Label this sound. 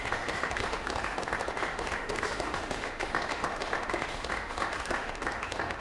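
applause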